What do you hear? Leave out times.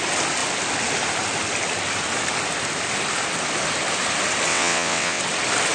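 Steady rushing of a swollen, muddy river in flash flood, the fast water churning past the bank.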